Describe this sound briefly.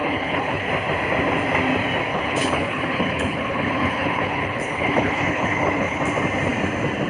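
Electric multiple-unit local train passing close.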